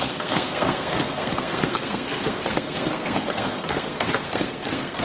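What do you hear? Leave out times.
Many hands thumping on wooden desks at once, a dense, irregular patter of knocks that keeps up steadily: members applauding in the Indian parliament's way.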